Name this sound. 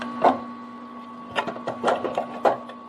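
metal cover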